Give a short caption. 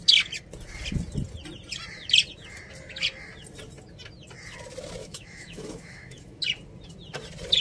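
A small flock of budgerigars and zebra finches chirping in quick, overlapping bursts, with a few low thumps.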